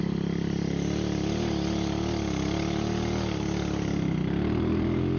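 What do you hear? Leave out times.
Motorcycle engine running under load as the bike climbs a mountain path, its note rising and falling with the throttle.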